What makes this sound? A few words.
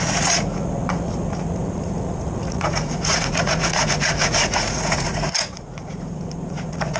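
fillet knife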